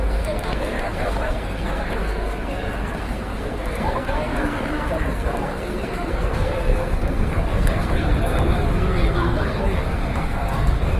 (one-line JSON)
{"title": "Wu Fu Nong, Shanghai - In the alley", "date": "2013-11-25 17:16:00", "description": "Shopping street sounds, The crowd, Mall pedestrian zone, Walking into the alley, Binaural recording, Zoom H6+ Soundman OKM II", "latitude": "31.24", "longitude": "121.48", "altitude": "19", "timezone": "Asia/Shanghai"}